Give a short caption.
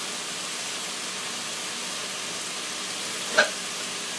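Carrots, onions and red peppers frying in a pan on a gas burner, a steady sizzle.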